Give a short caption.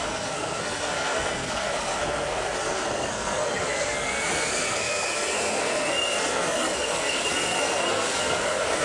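Boeing 737 Classic's CFM56 turbofan engines running with a steady roar.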